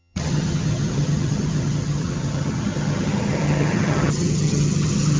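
Steady outdoor background noise that cuts out for about half a second just after the start. About four seconds in, a steady low engine hum joins it.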